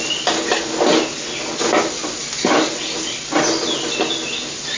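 Metal spatula scraping and knocking against a wok as red curry paste and pork belly cubes are stir-fried, with a light sizzle underneath. The strokes come unevenly, about once a second; the curry paste is being toasted until fragrant.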